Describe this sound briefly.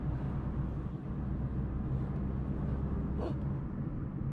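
A car's engine and road noise heard from inside the cabin while driving: a steady low hum.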